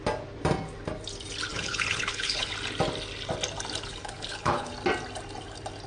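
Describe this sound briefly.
Cooking juices pouring from a metal baking tray into a steel saucepan, with several sharp clinks of metal against metal.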